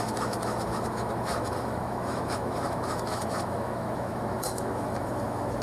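Bristle brush scrubbing oil paint onto canvas in short scratchy strokes over a steady low hum, with one sharp click about four and a half seconds in.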